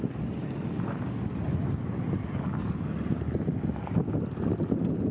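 Wind buffeting the camera's microphone: a loud, irregular low rumble that wavers in gusts, with no steady engine pitch in it.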